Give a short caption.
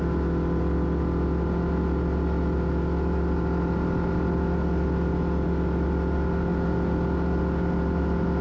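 Light bushplane's engine and propeller running steadily at flight power.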